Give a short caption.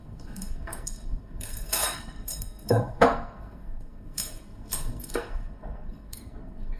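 Tableware clinking at a breakfast table: chopsticks and spoons tapping against china bowls and plates, with glasses set down, in a string of separate light knocks and short rings.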